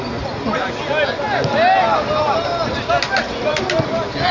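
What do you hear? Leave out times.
Players and spectators calling and shouting on an outdoor football pitch, many short shouts one after another, with a few sharp knocks.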